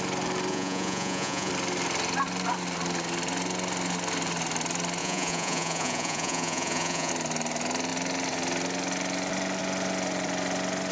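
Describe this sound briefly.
Gasoline walk-behind lawn mower running steadily while cutting grass.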